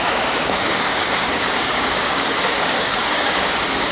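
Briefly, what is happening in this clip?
Small woodland stream running over rocks, a steady rushing wash of water.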